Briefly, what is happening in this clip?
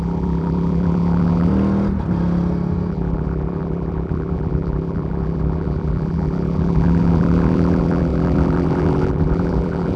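Stock-exhaust V-twin of a 2023 Indian FTR Sport under acceleration.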